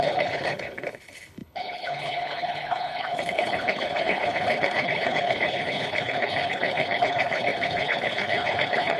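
Toy washing machine running its wash programme: a small electric motor whirring steadily with a fast, even ticking. The sound drops out briefly just over half a second in, then carries on.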